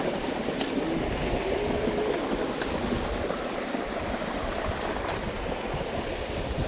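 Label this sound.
stream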